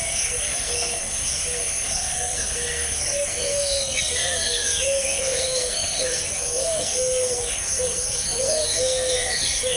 Soundscapes > Nature
2025-04-28 Birbhum Birdsong EarlyMorning SB
Recorded at dawn around 5 a.m., in the peak April heat of 2025, from a densely forested private farm in a village in Birbhum, West Bengal.
Bengal, Langur, Birdsong